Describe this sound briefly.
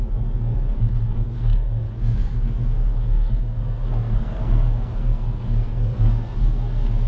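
Steady low rumble of wind buffeting and road vibration on a bicycle-mounted action camera while riding along a street.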